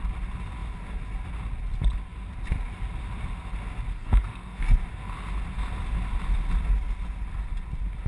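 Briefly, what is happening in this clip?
Ride noise from a helmet-mounted camera on a downhill mountain bike running down a dry dirt trail. Wind buffets the microphone with a steady low rumble, tyre and trail noise hisses underneath, and the bike gives a few sharp knocks over bumps.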